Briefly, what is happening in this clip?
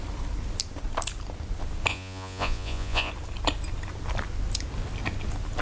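Close-miked chewing of chewy tteokbokki rice cakes in sauce.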